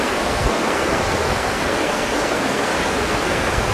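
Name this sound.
river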